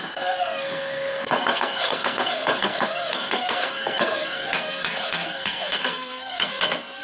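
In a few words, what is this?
hammer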